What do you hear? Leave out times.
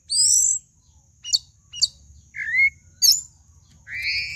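Pale-breasted thrush (sabiá-barranco, Turdus leucomelas) singing: short, varied whistled phrases that rise and fall in pitch, following one another with brief pauses.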